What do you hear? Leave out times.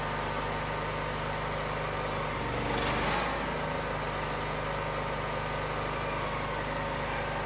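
Electric rotary facer of a Ritmo Delta 355 butt-fusion machine running steadily as it shaves the ends of a polyethylene pipe. This is the facing stage that trues the rough chainsaw-cut ends for fusion.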